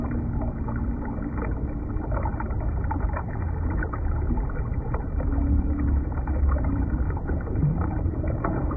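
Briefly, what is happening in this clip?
Shallow river flowing over a rocky bed: a steady rushing and rippling of water.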